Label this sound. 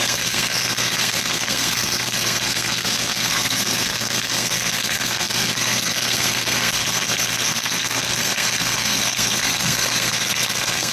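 frying food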